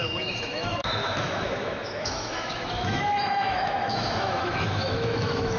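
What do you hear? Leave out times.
Indoor basketball game: players' and spectators' voices echoing in a gym hall, with a basketball bouncing on the hardwood court.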